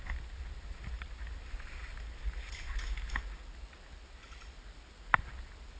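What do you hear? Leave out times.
Footsteps through dry fallen leaves with a low rumble on the microphone, and several sharp clicks or snaps.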